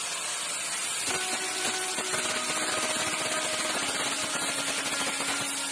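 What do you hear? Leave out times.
Air carbon arc gouging: a loud, steady hiss of compressed air from the gouging torch.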